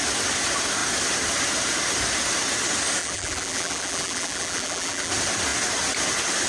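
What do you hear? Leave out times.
Steady rushing wash of ocean surf.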